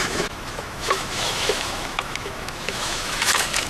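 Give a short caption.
Irregular light knocks, clicks and short scraping sounds of bamboo being worked by hand.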